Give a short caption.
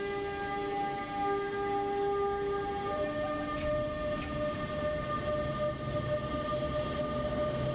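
Bombardier Traxx class 186 electric locomotive pulling out of an underground station.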